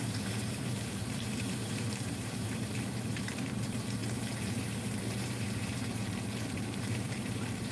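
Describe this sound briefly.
Fish pieces sizzling steadily in a hot nonstick wok, over a low steady hum.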